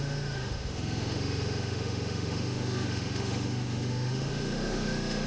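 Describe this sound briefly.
Polaris RZR XP 1000's parallel-twin engine running loudly while the side-by-side is driven along a rough trail, its pitch rising and falling with the throttle. It is heard from inside the open cab.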